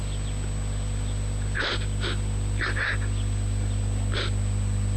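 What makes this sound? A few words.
breathing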